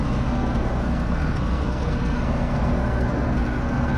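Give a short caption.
Universal U650 tractor's four-cylinder diesel engine running steadily under load, heard from inside the cab, as it drives a Zmaj Zemun 223 corn picker through standing corn.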